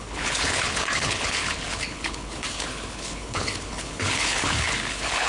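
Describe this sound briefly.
Gloved hand mixing red chili-pepper seasoning in a stainless steel bowl, a steady gritty rustle.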